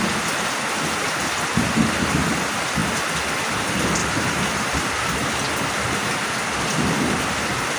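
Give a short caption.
Steady rain falling on fields and foliage.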